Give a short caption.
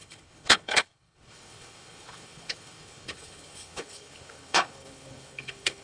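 Socket ratchet clicking in runs of quick strokes while the alternator's mounting bolts are undone, with a few sharp metal clinks of tools against the engine bracket.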